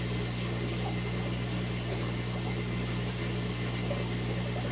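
Aquarium filtration running: a steady wash of circulating water over a constant low hum from the pump.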